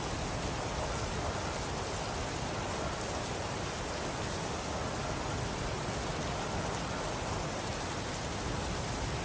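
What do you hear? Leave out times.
Heavy rain falling steadily in a storm, with a constant low rumble underneath.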